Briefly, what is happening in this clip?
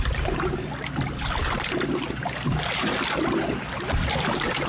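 Water lapping and sloshing against a bass boat's hull, with wind buffeting the microphone and a steady low hum underneath.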